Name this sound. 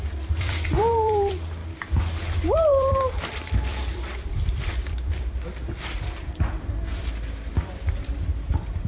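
voice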